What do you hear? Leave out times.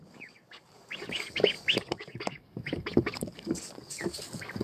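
A brood of Pekin ducklings peeping, many short high calls overlapping.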